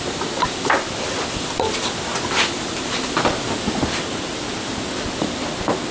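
Scattered soft thumps, scuffs and scratches of a kitten scampering about on a bed, with one sharp click a little under two seconds in.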